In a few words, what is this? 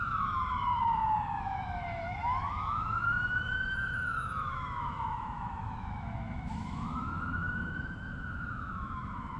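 siren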